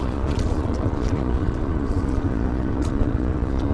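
An engine running steadily, a constant hum over a low rumble.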